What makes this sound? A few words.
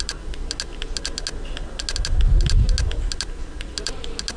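button clicks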